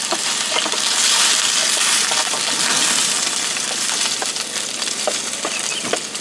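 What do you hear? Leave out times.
Bacon-wrapped chicken sizzling in a frying pan over a campfire.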